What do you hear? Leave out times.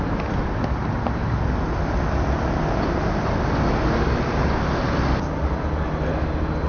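Street traffic: motor vehicle engines running and tyres on the road.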